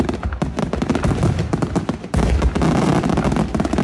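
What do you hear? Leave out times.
Aerial firework shells bursting in a rapid, near-continuous barrage, the reports and crackle running together with only a few brief lulls.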